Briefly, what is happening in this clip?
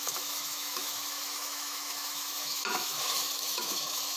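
Onion, tomato and green-chilli masala sizzling in oil in a pressure cooker as raw mutton pieces go in and are stirred with a wooden spoon. The frying hiss is steady.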